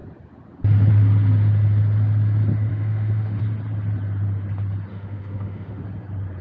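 A single knock, then a steady low engine hum of a nearby motor vehicle that starts abruptly and slowly fades over several seconds.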